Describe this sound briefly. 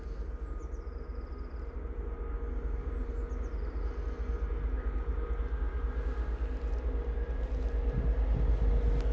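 TEP70 diesel passenger locomotive approaching.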